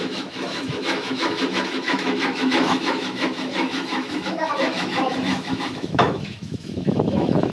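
Rapid rhythmic scraping strokes with a steady low hum beneath them, then a single sharp knock about six and a half seconds in, followed by lower, rougher scraping.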